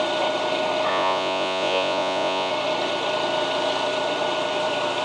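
Steady machinery noise inside the cab of a KiHa 54 diesel railcar: an even hum with a thin, high, steady whine.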